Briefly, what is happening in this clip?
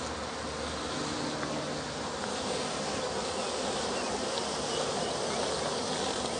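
A honey bee swarm buzzing: a steady hum of many bees together, making a lot of noise as the swarm moves into a nuc box.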